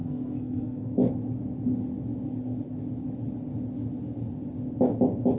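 Marker pen writing on a whiteboard: faint strokes, with a short tap about a second in and a few more taps near the end, over a steady low hum.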